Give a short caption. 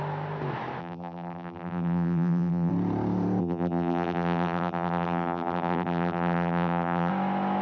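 Ligier JS P3 race car's 5.0-litre Nismo VK50 V8 driven hard, its pitch climbing and stepping back down again and again as it works through the gears.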